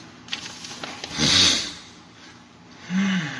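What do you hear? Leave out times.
Handling noises at a desk.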